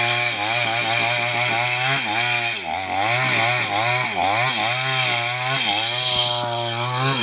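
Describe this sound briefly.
Chainsaw cutting a fallen johar (Siamese cassia) log. The engine runs without a break under load.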